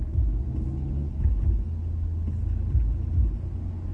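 Honda S2000's four-cylinder engine and the road droning low inside the cabin while driving, with several short low thumps.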